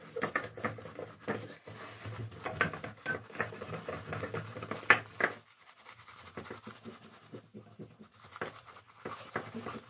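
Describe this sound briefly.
Gloved hands rubbing metal polishing gel over an engraved metal dish.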